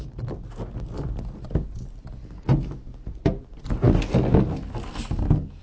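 Hands pressing, rubbing and knocking on the skin of an inflated balloon, heard from a camera inside it: a run of irregular muffled thumps and rubbery scrapes with a low rumble.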